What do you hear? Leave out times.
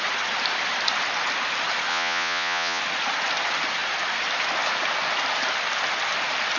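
Light rain falling steadily: an even hiss with scattered small drop ticks.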